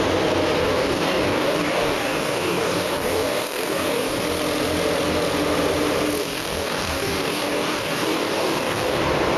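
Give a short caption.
Go-kart engines running on an indoor track, a steady loud din of several karts at once inside a large hall.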